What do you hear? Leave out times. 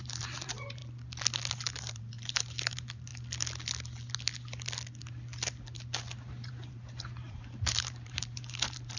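Plastic food wrapper crinkling and crunching as a dog eats from it, in dense irregular crackles.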